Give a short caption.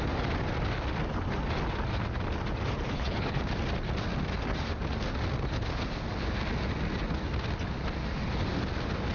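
Rental go-kart engine running hard at race speed, heard from the driver's seat, mixed with heavy wind buffeting on the microphone. The sound is steady and loud throughout.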